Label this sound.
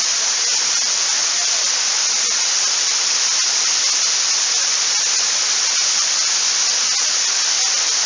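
waterfall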